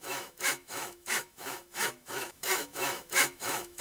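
Hand saw cutting through wood in steady back-and-forth strokes, about three a second.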